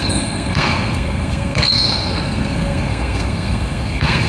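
A basketball bouncing on a hard court: three sharp bounces at uneven spacing, with a short high squeak just after the second.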